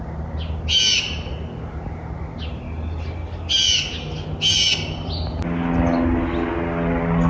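Three short bird calls, about a second in, near four seconds and near five seconds, over a faint steady low hum. In the last two seconds a low, steady drone comes in and grows louder.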